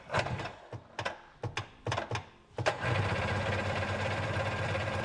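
Two-stroke Sea-Doo twin engine cranking over on its electric starter for a compression test, throttle held wide open and a compression tester in the front cylinder, so it turns but does not fire. A few clicks come first, and the steady, fast, rhythmic cranking starts about three seconds in.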